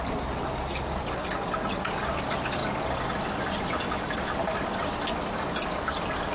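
Crosley record player: a steady low hiss with faint, irregular ticks and crackle, the surface noise of a vinyl record as the tone arm is set down, with one sharper tick about two seconds in.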